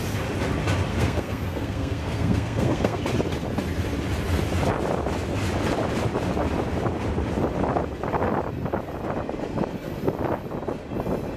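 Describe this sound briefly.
Freight cars of a CSX manifest train rolling past close by.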